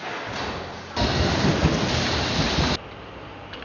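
A loud rushing noise starting about a second in and cutting off abruptly after about two seconds, with quieter background noise on either side.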